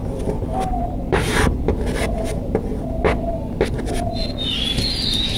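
Pencil drawing on paper: faint scratchy strokes with a few sharper ticks.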